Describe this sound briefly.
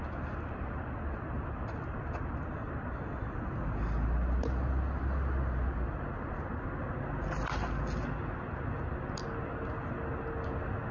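Monsta Athletics Daisy Cutter 26 oz slowpitch softball bat hitting softballs.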